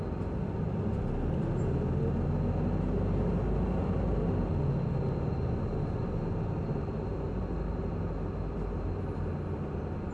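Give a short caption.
Route bus driving, its engine running steadily.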